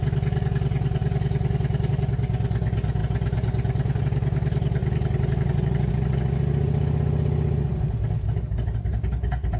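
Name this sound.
motorcycle engine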